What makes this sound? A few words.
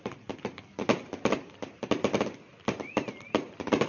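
fireworks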